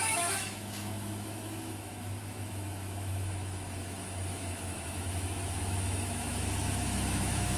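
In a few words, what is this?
truck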